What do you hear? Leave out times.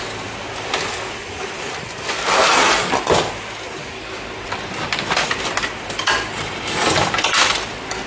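Handling noise from the plastic blower housing of a stripped-down cooling unit being lifted, turned and set down on a wooden workbench: scattered knocks, clicks and clatter.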